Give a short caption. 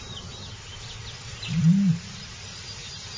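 Male ostrich booming.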